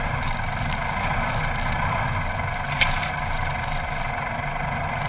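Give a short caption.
Four-wheel drive driving along a sandy track: steady engine and driving noise.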